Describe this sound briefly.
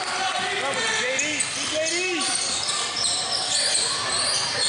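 Basketball being dribbled on a hardwood gym floor, with several short squeaks of sneakers on the court and voices of players and spectators, all echoing in a large hall.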